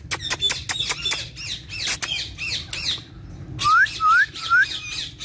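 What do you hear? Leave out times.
Indian ringneck parakeet calling.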